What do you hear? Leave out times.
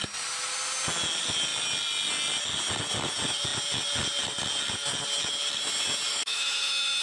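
Handheld angle grinder grinding hardened leaf-spring steel, its motor whine sagging in pitch each time the disc bites into the metal and recovering as it eases off.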